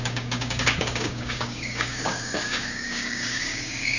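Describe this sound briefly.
Hotel room door opening and swinging shut: the lever handle of the keycard lock clicks.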